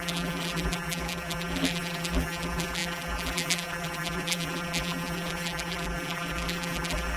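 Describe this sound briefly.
Steady rain falling.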